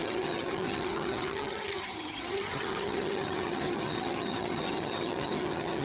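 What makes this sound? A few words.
chainsaw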